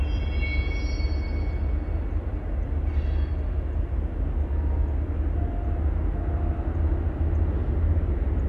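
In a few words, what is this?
train wheels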